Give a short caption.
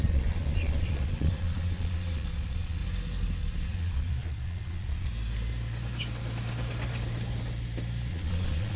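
Heavy diesel engine of earthmoving machinery running steadily under work.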